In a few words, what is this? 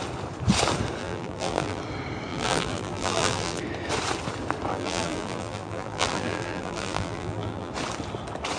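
footsteps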